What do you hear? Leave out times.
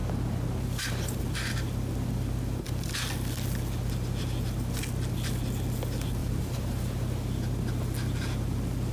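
Small foam beads spooned from a plastic spoon onto slime in a clear plastic cup, making scattered short crackles and rustles over a steady low hum.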